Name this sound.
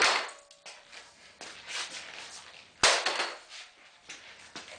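vacuum cleaner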